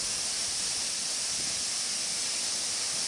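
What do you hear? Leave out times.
Waterfall pouring into a rocky plunge pool: a steady, even rush of falling and splashing water.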